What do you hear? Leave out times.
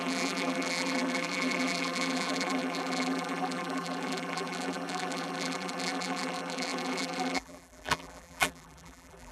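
Aerial ladder machinery of a 2012 Pierce Arrow XT tiller's 100-foot steel aerial running as the ladder is worked from the control levers: a steady mechanical hum with a slow pulsing.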